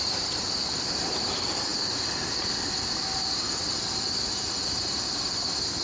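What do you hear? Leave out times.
Crickets chirping in a steady high trill, over a low, even hiss.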